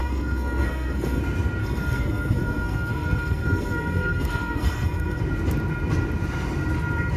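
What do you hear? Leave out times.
Container freight train's wagons rolling through a level crossing: a rumble and rattle of steel wheels on the rails.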